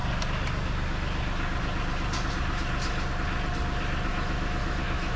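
Lifeboat's diesel engine running steadily at its fixed speed, heard from inside the enclosed boat's cabin, with a few faint clicks.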